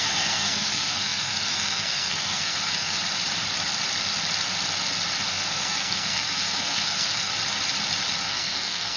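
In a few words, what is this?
water tap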